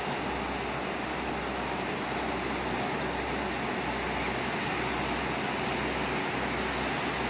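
Steady outdoor background noise: an even low rumble with hiss above it, with no distinct events.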